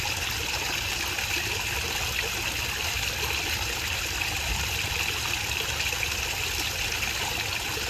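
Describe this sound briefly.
Small garden waterfall, a thin stream of water falling over a stone ledge into a pond, splashing and trickling steadily.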